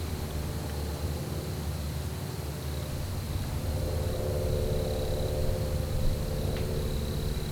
Entrelacs, France - murmures d'insectes
Parking du chalet belvédère du Sapenay, quelques insectes arboricoles, passage d'un avion de tourisme .